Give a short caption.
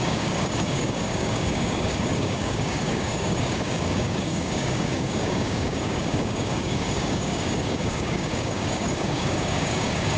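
Steady roar of an ATR 72 turboprop's engine running while the aircraft stands on the ground, with a thin high whine over it.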